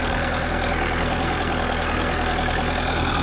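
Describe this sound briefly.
Cat 289C compact track loader's four-cylinder diesel engine running steadily.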